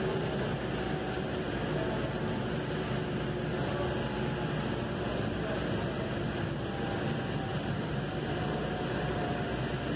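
Steady running noise inside a moving light-rail car, with a faint whine that shifts slightly in pitch.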